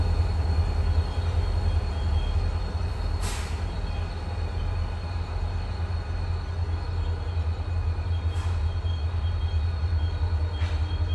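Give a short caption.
EMD diesel-electric locomotives working hard in notch 8 on a freight train: a loud, steady, deep engine drone with a few sharp metallic clicks.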